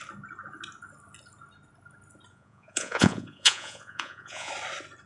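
Wet mouth sounds of someone chewing food, with sharp clicks and scrapes of a metal fork and spoon against a styrofoam food container about three seconds in. A faint steady high hum runs underneath.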